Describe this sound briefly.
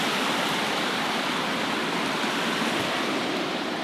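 Steady rushing of flowing river water.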